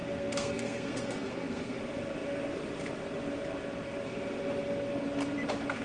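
Steady mechanical hum of a food truck's kitchen machinery, with a held low drone, and a few light clicks and knocks about half a second in and again near the end.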